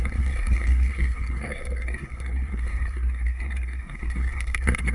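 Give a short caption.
Wind buffeting the microphone of a handlebar-mounted camera on a mountain bike riding down a dirt trail: a heavy, steady rumble mixed with tyre and frame rattle.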